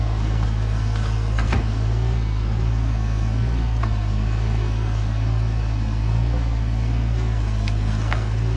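Yanmar SV17 mini excavator's three-cylinder diesel engine running steadily, with a few short metallic clanks. The sound cuts off suddenly near the end.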